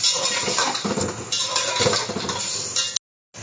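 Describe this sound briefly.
Meat stock (yakhni) sizzling and bubbling hard over fried meat in an aluminium pot, stirred with a metal spatula.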